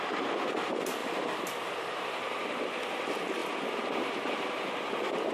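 Steady noise of a fishing boat, its engine and the water along the hull, with louder irregular crackling patches about half a second in and again near the end.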